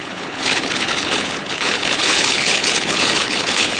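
Clear plastic piping bag crinkling and rustling as it is handled and worked with the fingers.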